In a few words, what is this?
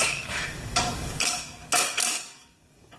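socket wrench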